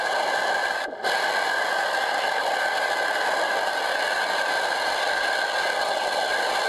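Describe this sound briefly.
Pressure washer jet spraying underwater in a pool, heard from below the surface.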